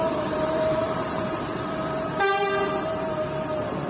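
Coach bus pulling away under power, with a steady pitched tone running over the engine noise. A short horn toot sounds about two and a half seconds in.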